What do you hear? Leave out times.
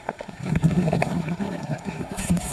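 Scuba breathing heard underwater.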